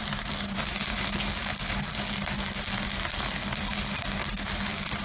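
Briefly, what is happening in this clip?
Takoyaki batter balls sizzling in the oiled cups of a takoyaki hot plate, a steady hiss with many small crackles and pops as they finish cooking. A low steady hum runs underneath.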